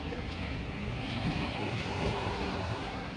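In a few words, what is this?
ocean surf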